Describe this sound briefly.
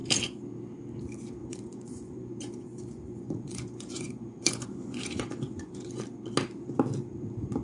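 Lego bricks being handled and pressed together: irregular sharp plastic clicks and light rustling, over a steady low hum.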